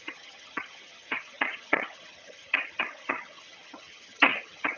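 Chalk on a blackboard: about ten faint, short taps and strokes, unevenly spaced, as short lines are drawn.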